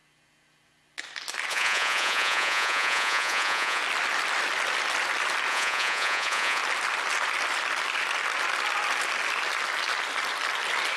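A second and a half of faint hum, then an audience starts applauding suddenly, and the clapping stays loud and steady.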